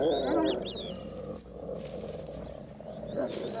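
Grey wolf pups whining and squealing while feeding from their mother, in short high cries that rise and fall, mostly in the first second and again briefly near the end.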